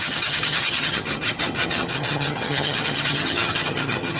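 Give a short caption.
A round sanding disc rubbing over a wooden block, taking old paint off the wood.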